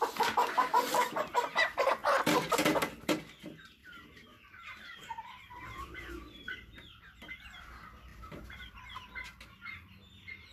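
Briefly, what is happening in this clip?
A flock of Sasso chickens clucking.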